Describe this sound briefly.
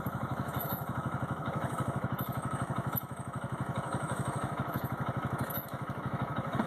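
A small motorcycle engine running steadily close by, its fast, even firing pulse continuous throughout, with road noise over it.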